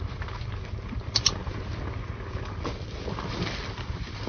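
Underbone motorcycle on a rough dirt trail: steady low engine and wind rumble, with a sharp double click about one and a half seconds in.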